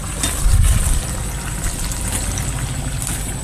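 Chicken pieces deep-frying in oil in a kadai over a wood fire: a faint, steady bubbling sizzle. A dull thump comes about half a second in, with a few light clicks.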